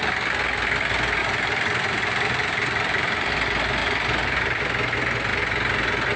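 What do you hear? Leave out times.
Freshly overhauled Kia JT 3.0 four-cylinder diesel engine, with a new cylinder head, running steadily just after a cold start.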